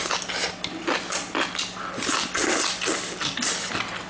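A person chewing a mouthful of food close to a microphone: irregular wet clicks and smacks of the mouth, a few each second.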